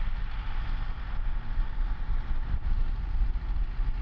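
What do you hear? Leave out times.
Tractor engine running steadily while pulling a fertiliser spreader across a field, with a deep rumble.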